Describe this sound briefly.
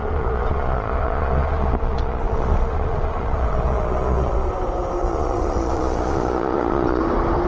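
Super73 RX electric bike under way on a road: a steady whine that slowly rises and falls in pitch with speed, over a constant low wind rumble on the microphone.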